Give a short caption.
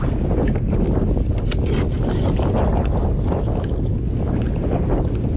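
Strong wind buffeting the microphone as a steady low rumble, with scattered small clicks and knocks from handling a fish with pliers and a lip gripper over a kayak landing net.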